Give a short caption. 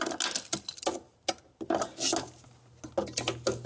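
Hand ratchet driving a 12 mm swivel socket on extensions, loosening intake manifold bolts.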